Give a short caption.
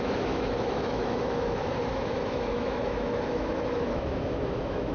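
A steady machine hum with two even tones over a rushing noise, like a fan or compressor running.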